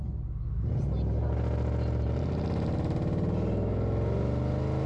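2001 Toyota Tundra with straight-piped true dual cat-back exhaust, accelerating under throttle. The exhaust gets louder about a second in, then rises steadily in pitch as the engine revs up.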